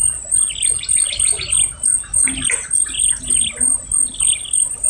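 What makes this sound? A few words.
bird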